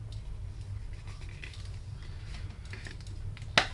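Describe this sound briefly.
A small cardboard product box being handled and opened: light taps, scrapes and clicks.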